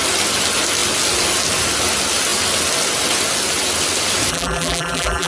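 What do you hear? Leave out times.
Heavy rain pouring steadily onto leaves and a puddled paved lane.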